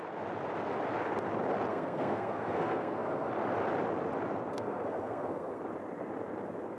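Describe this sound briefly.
Jet airliner engine noise.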